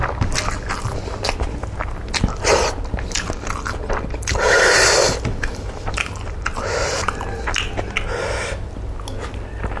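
Close-miked mukbang eating: a man chewing and biting smoked pork and rice, with wet clicks and small crunches of mouth and fingers. A short rushing noise of about a second comes near the middle.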